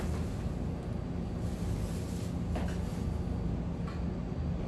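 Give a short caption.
Crunching and chewing of crispy fried chicken close to the microphone.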